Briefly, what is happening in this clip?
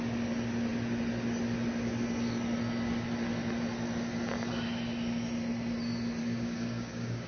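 A steady, unbroken machine hum, low and even in pitch.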